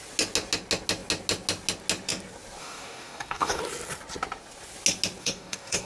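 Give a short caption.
Metal teaspoon tapping against the rim of the pot as dumpling dough is knocked off into the broth.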